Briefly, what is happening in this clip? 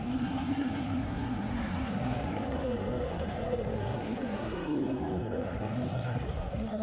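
FPV racing quadcopter's brushless motors and propellers whining, the pitch rising and falling with the throttle. The whine drops briefly a couple of times.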